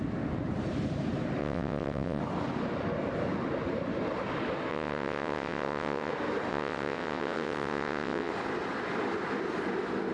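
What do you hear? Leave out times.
Metro train pulling into a station and braking: a loud, steady rumble of wheels and motors with a whine that falls slowly in pitch as the train slows.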